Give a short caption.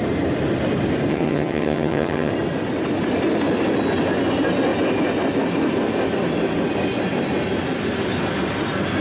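A freight train rolling past close by.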